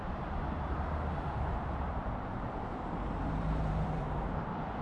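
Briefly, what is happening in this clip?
Steady road traffic noise from cars passing close by, a continuous hiss of tyres over a low rumble.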